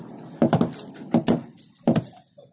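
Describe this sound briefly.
Two heavy wooden hand tampers pounding loose soil, compacting the earth fill.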